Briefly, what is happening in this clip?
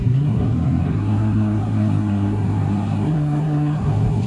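Polaris 850 ATV engine revving up and down as the quad ploughs through swamp mud and water.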